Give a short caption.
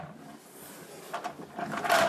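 Hard plastic toy vehicle being handled.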